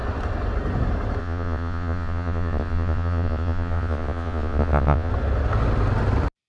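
Motorcycle engines running as the bikes roll slowly, under a heavy steady low rumble of wind on the helmet-mounted microphone. The sound cuts off abruptly about six and a half seconds in.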